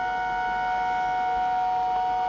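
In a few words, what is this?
train horn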